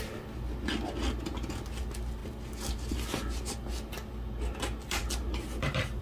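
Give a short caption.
Scissors snipping through the tape that holds a rolled diamond painting canvas shut: faint scattered snips and handling.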